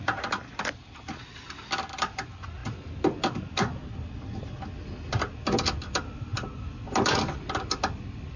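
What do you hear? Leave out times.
Small ratchet wrench clicking in short, irregular runs while nuts are tightened onto a starter solenoid's terminal studs, with the odd metal clink of the tool.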